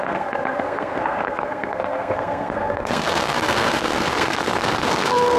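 Heavy rain: a crackling patter of drops, then, after an abrupt change about two and a half seconds in, a louder, even downpour hiss. Near the end an approaching train's horn sounds a steady tone through the rain.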